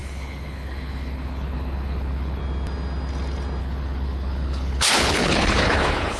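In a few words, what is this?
howitzer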